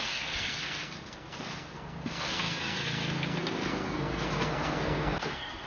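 Dry fried banana chips crackling and rustling as they are scooped by hand out of an aluminium pot into a plastic bag. Under it a low drone builds through the middle and stops abruptly about five and a half seconds in.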